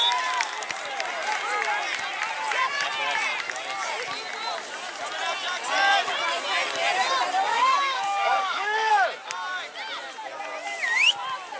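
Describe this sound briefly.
Many overlapping voices of players and spectators calling and talking at a distance, a continuous babble with no clear words.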